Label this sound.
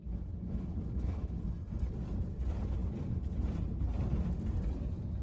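vehicle horn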